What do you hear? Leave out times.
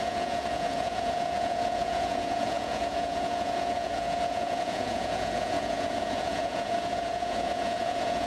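Small CNC lathe turning a steel axle under flood coolant: the machine runs steadily with a constant high whine over a hiss of cutting and coolant spray.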